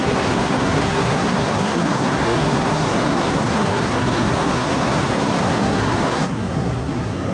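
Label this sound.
stream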